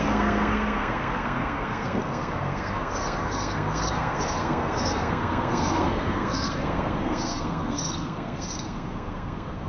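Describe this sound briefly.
A vehicle passes.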